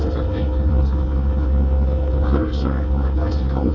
Flugzeug Richtung Milano
Die beruhigende Stimme des Kapitäns täuscht über die lächerliche Situation hinweg, in der der Fluggast sich befindet: 10000 m über der Erde, eingeschlossen in einer Röhre aus Aluminium und Kerosin. Dann die vermeintliche Stille. Das Mikrophon registriert, was der Mensch mit Höhenangst nicht hört: die Flug-Maschine.
Baden-Württemberg, Deutschland, European Union